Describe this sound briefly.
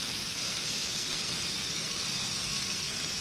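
Woodland Mills manual bandsaw mill running steadily under load, its engine and band blade cutting through a black walnut log, a loud even noise without a break.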